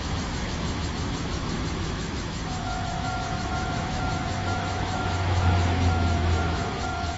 Zhonghua Rd., Hualien City - under the trees
under the trees, Traffic Sound, Cicadas sound, Fighter flying through, Train traveling through
Zoom H2n MS+XY
Hualien County, Taiwan, 29 August 2014